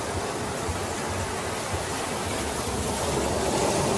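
Ocean surf: a steady wash of waves breaking, swelling a little in the second half.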